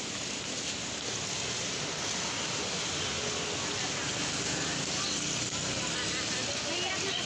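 Steady city street traffic noise at a road crossing, with cars running close by. Faint voices of passers-by come in near the end.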